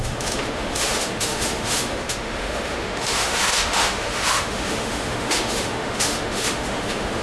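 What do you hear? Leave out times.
A child's footsteps crunching and scuffing over a debris-strewn floor, with light clicks and knocks coming at an irregular pace.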